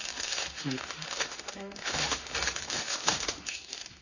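A small clear plastic bag of LEGO pieces crinkling as it is handled and drawn out of a cardboard advent calendar.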